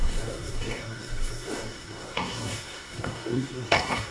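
A wooden spatula stirring a pan of thickening sauce and vegetables: soft rubbing and scraping, with three sharp knocks of wood on the pan, one at the start, one halfway through and one near the end, over a low steady hum.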